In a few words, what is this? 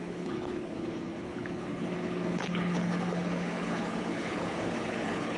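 machinery hum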